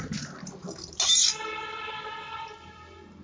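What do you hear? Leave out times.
A metal ladle scraping and clanking against a steel kadai and a steel serving bowl as a cooked curry is ladled out.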